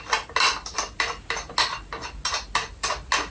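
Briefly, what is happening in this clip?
Metal rivet die being screwed by hand into the ram of a rivet-setting hand press.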